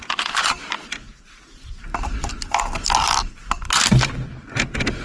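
Clicks, scrapes and rattles of a Benelli SuperNova pump-action 12-gauge shotgun and its shells being handled at the receiver and loading port. The loudest is a sharp click-and-rattle about three and a half seconds in.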